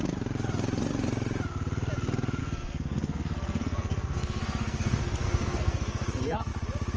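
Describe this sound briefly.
Trials motorcycle engine running at low revs close to the helmet microphone, with small rises and falls of throttle as the bike picks its way over rocks and roots.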